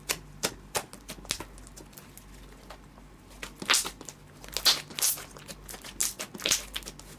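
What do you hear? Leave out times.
Pink slime being squeezed and kneaded by hand as two slimes are mixed together.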